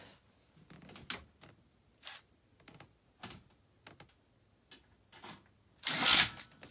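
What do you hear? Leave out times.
Small clicks, taps and clatter of tools and sheet-metal parts being handled at an air handler's blower compartment during an ECM blower motor swap.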